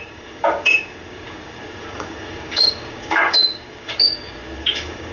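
About nine short, sharp clicks at uneven intervals, several ending in a brief high ringing tone, like small hard objects clinking.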